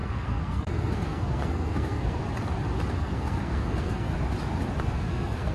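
Steady rushing of a waterfall and river below, a constant even roar, with a few faint footsteps on stone steps.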